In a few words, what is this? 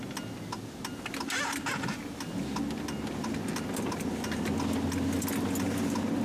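turn signal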